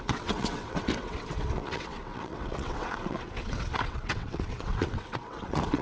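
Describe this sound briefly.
A dirt bike rolling down a steep, rocky trail: irregular knocking and clattering as the tyres and suspension bang over rocks, over a low rumble.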